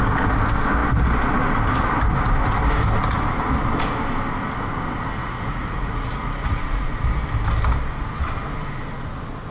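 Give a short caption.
Typing on a computer keyboard.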